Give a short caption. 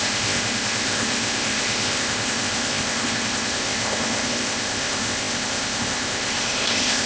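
Pork mince with onion and garlic frying in a nonstick pan, a steady sizzle throughout.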